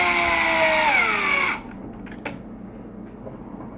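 Black+Decker 20V cordless drill/driver running a screw into an RC truck's plastic chassis. Its motor whine drops in pitch and stops about two seconds in, as the trigger is eased off before the screw is fully tight. A light click follows.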